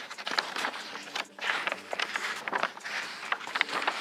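Large paper template rustling and crinkling as it is handled and pressed against a masking-taped car fender, in irregular crackles and light clicks.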